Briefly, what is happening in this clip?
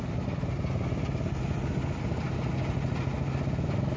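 Fahr M44 combine harvester running steadily while it harvests grain.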